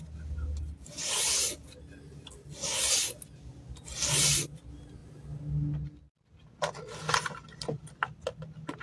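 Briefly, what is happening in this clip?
A small piece of knife-handle material rubbed by hand in slow back-and-forth strokes on sandpaper laid flat on a board, about nine strokes with a pause between each.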